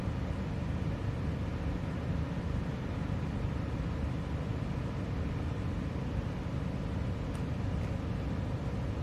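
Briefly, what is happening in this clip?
Steady low outdoor background rumble with a faint even hum, and a few faint ticks.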